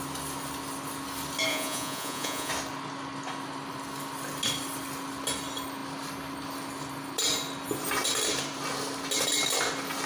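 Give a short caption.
Steel ladle clinking and scraping against a steel pan of thick boiling sugar syrup.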